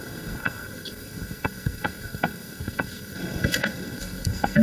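Controls on a BYD Leopard 5's centre console being worked by hand: a run of light detent clicks, about three a second, then a louder cluster of switch clicks near the end.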